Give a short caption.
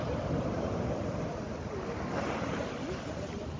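Sea waves breaking and washing up a beach in a steady rush of surf.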